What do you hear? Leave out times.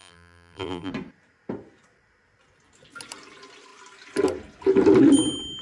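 Cookware being handled.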